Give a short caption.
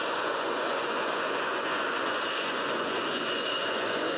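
Turbofan engines of a Boeing 737 cargo jet running on the runway.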